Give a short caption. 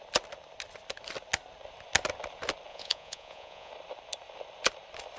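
Vintage radio-cassette recorder controls clicking: many sharp small clicks of buttons, switches and slider controls scattered irregularly.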